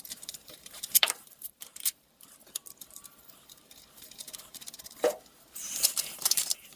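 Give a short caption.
Nuts, washers and threaded-rod axles clinking and rattling as plastic bow rollers are bolted on by hand, with scattered sharper knocks now and then.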